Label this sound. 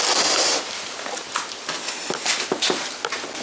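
rustling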